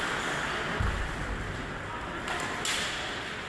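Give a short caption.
Ice hockey rink noise during live play: a steady mix of skating and spectators talking.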